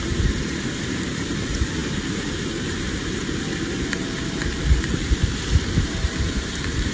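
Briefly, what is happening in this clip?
Beef steaks searing in hot oil in a cast-iron pan, a steady sizzle with a few sharp clicks.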